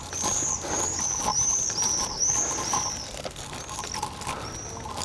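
A small bird's high chirps: short arching notes, about two a second for the first three seconds, then one more near the end.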